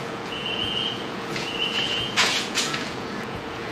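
Handling noise from the throttle lock and its packaging: a brief rustle about two and a half seconds in, over a steady low background hum with two short, high, steady tones.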